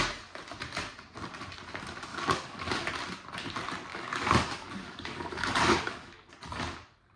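Brown paper packaging being handled and torn open: a run of crinkling, rustling and sharp crackles that dies away near the end.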